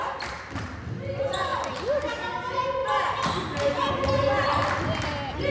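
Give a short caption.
Basketball being dribbled on a hardwood gym floor, repeated bounces echoing in the gym under the voices of players and spectators.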